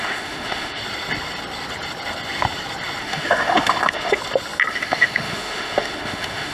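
Underwater sound heard through a camera housing during a scuba dive: a steady low hiss, then a cluster of bubbling pops and sharp clicks about three and a half to four and a half seconds in, typical of a scuba diver's exhaled bubbles from the regulator.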